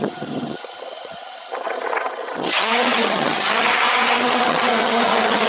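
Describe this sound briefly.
A motor running, with a steady hum.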